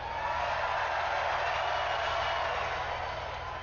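Arena crowd cheering and applauding, swelling in the first second and slowly fading.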